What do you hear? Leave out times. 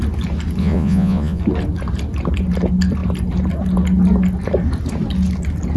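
Jindo puppy lapping water from a bowl: a string of small wet licking clicks.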